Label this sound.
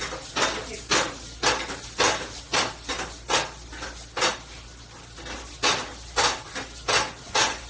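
strikes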